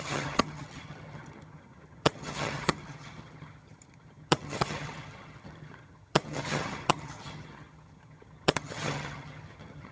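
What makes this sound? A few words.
fireworks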